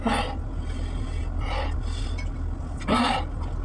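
Mukbang eating noises: a few short bursts from fingers working fish soup and wheat swallow, and from the mouth as a bite goes in, the last about three seconds in being the loudest, over a steady low hum.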